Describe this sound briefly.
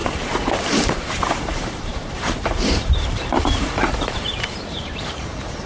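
Rustling and scattered sharp clicks of a clearing-saw harness being put on, its straps and buckles handled and adjusted, with a few steps on the dry undergrowth.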